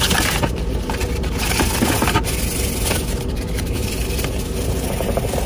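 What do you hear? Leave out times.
Primed pressed-steel toy truck body parts being hand-sanded with sandpaper.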